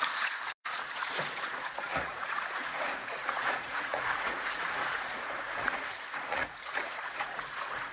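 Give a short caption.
Water rushing and splashing along the hull of a Contender sailing dinghy moving under sail, with frequent irregular slaps of small waves.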